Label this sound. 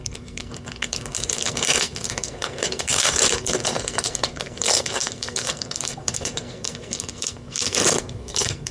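plastic packaging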